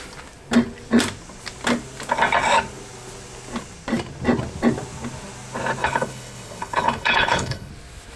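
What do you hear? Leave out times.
A keyway broach being forced down through a steel flywheel hub by a hand press. It makes a string of irregular rasping scrapes and sharp clicks.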